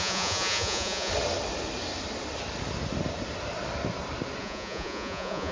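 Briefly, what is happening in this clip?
Boeing 737-400 freighter's CFM56 jet engines at takeoff power during the takeoff roll.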